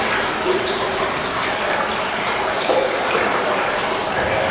Esch-sur-Alzette, Luxembourg - Mine ambience
Water quietly flowing in a lost and abandoned tunnel in the Cockerill mine. Abiance of this place is very solitary.